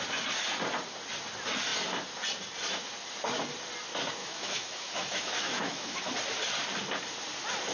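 Narrow-gauge steam locomotive standing with steam hissing steadily. Irregular short, sharper spurts break the hiss every half second to a second.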